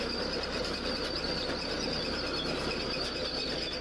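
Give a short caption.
Bengal gram (chickpea) reaper-harvester running steadily: engine and cutting mechanism at work, with a steady high-pitched whine over the running noise.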